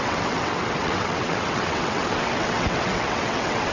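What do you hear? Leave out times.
Whitewater rapid: river water rushing and churning over boulders in a steady, unbroken roar of noise.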